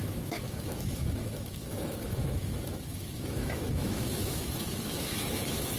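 Noodles and vegetables sizzling in a wok on a portable gas stove, with a sharp metal clink about half a second in. From about four seconds in, water poured from a camping kettle into the hot wok, hissing.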